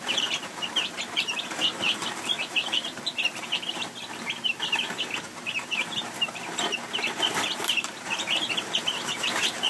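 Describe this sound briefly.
A brood of week-old Silkie chicks peeping faintly and continuously, many short high chirps overlapping, with a few brief rustles as they scramble over the food and the litter.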